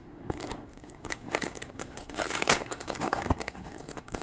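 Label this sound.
foil wrapper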